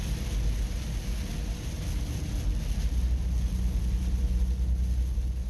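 Steady low engine and road rumble inside a semi-truck's cab while driving in heavy rain, with a constant hiss of rain and wet road over it.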